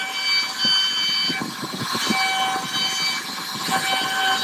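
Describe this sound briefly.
CNC router spindle whining as the bit carves grooves into a wooden door panel, with a steady hiss of wood being cut. The whine keeps swelling and easing as the cutter moves through the wood.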